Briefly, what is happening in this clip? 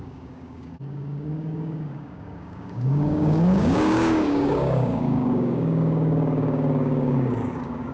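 Dodge Charger Pursuit's 5.7 Hemi V8 through Classic Muffler Power Stick mufflers with no resonators, accelerating hard several times with the engine pitch climbing and dropping between.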